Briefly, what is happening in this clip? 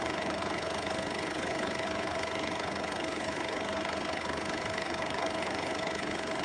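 Cine film projector running: a steady mechanical whirr with one strong unchanging tone over it.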